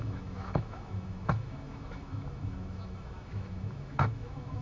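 Hard clay of a termite mound being struck and broken apart: five sharp knocks at uneven intervals.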